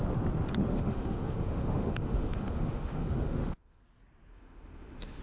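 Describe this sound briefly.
Heavy rain in a thunderstorm.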